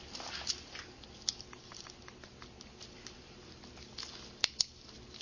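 Handcuffs being unlocked and taken off: light metal clicks and rattles with clothing rustling, and two sharp clicks close together near the end.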